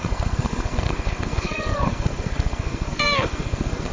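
A cat meowing twice: a drawn-out arching meow about one and a half seconds in, then a shorter, brighter meow that falls in pitch near the end, over a steady low rumble.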